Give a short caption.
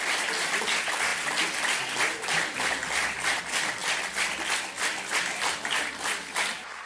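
Theatre audience applauding.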